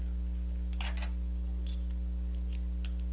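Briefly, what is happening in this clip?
A few faint, scattered clicks and a brief scrape of small bolt-and-nut hardware being handled and worked with a small tool, over a steady low hum.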